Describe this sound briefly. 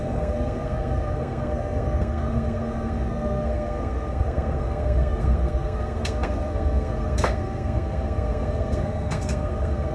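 Locomotive running alone, heard from inside its cab: a steady low rumble under a constant hum, with occasional short clicks and knocks.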